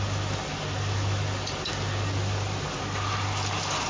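Zucchini fritters frying in hot oil in a stainless steel pot: a faint steady sizzle over a low hum, with two small clicks just before the middle. About three seconds in the sizzle grows louder and crackly as another fritter goes into the oil.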